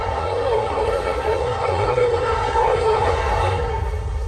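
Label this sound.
train horn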